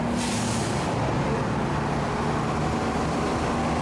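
Road traffic passing: a steady rush of cars and tyre noise, with an engine hum that fades over the first couple of seconds.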